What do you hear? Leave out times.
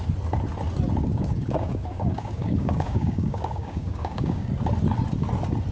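Horses' hooves clip-clopping on the street as horse-drawn carriages move along, many irregular hoof strikes over a steady low rumble.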